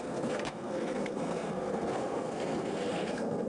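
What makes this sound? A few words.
skateboard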